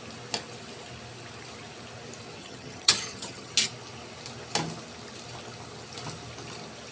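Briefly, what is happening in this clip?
Spring rolls filled with rice cake and cheese deep-frying in hot oil in a wok.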